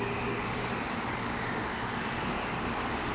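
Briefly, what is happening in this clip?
Kawasaki M8 electric multiple-unit train pulling into the station and slowing to a stop.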